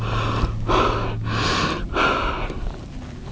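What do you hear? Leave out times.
A man breathing hard in quick, heavy, even breaths, winded after fighting a big red drum.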